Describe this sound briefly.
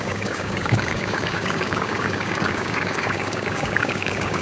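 Plov boiling in a cast-iron kazan over a wood fire: a steady bubbling of broth through the freshly laid rice, with fine crackling.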